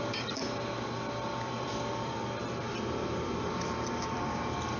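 Two light metallic clinks about half a second in, one ringing briefly, as steel tools or parts are handled. Then a steady hum of machines running in the machine shop, with a faint constant whine.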